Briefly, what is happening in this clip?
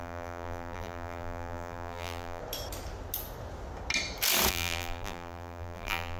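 Irregular metallic clanks, knocks and scrapes from handling a car's rear brake disc and caliper by hand.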